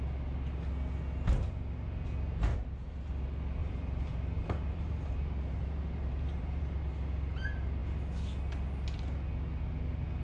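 Metal side compartment doors on a sleeper truck being shut and latched: two sharp knocks about one and two seconds in, then a lighter click. Under them runs a steady low diesel-engine hum.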